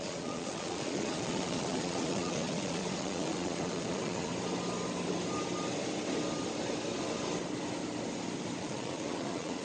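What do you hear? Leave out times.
Steady low hum of heavy vehicle engines and machinery running.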